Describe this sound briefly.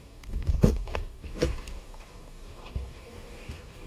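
Irregular knocks and thumps with rustling handling noise as someone climbs about on wooden scaffolding and roof framing.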